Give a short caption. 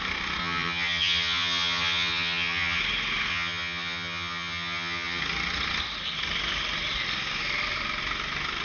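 Go-kart engine running at speed, heard from the kart's own onboard camera, its note rising and falling through the laps.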